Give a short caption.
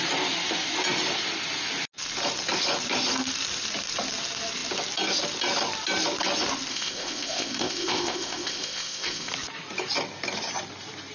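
Chopped tomatoes and spices frying in oil in a kadai, sizzling steadily, with a spatula scraping and clicking against the pan in quick strokes. The sound drops out briefly a few times.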